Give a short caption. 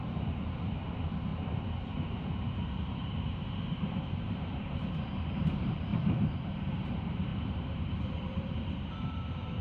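Amsterdam metro train accelerating away from an underground station, heard from inside the carriage.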